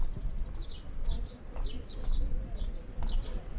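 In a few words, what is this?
footsteps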